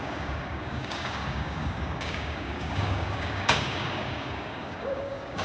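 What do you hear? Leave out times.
Ice hockey play in an arena: a steady hollow rink background with several sharp knocks of sticks and puck against the ice and boards.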